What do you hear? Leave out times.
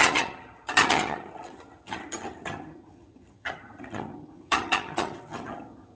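A steel bandsaw blade being worked onto the band wheels of a Wood-Mizer LT15 sawmill.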